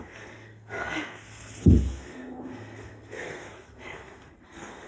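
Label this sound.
breathing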